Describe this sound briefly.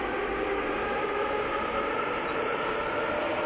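Ezh3RU1 metro car's traction motors and gearing whining as the train pulls away, heard inside the car.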